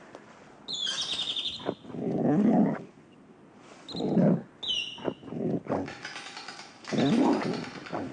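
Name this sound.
marmot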